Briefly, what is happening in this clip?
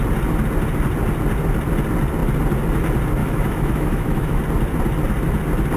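Engine-driven rice thresher running steadily at work: the small engine's drone together with the rush of the threshing drum as rice stalks are fed in and straw is blown out.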